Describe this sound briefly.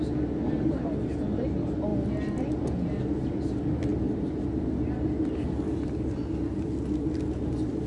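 Interior of a British Rail Class 150 Sprinter diesel multiple unit running at speed: steady drone of its underfloor diesel engine with wheel and rail rumble, and a few faint clicks.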